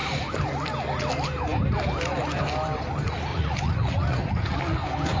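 An emergency vehicle's siren wailing rapidly up and down, about three sweeps a second, over a low steady rumble, with a brief thump about one and a half seconds in.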